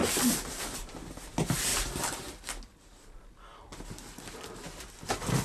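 A large cardboard shipping box being handled and lifted, with scraping rustles and a few dull knocks; the sharpest come about one and a half seconds in and again near the end.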